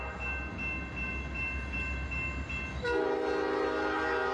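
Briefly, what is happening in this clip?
Freight train cars rumbling and clacking past on the rails, with a steady high whine underneath. A multi-chime locomotive horn sounds three blasts.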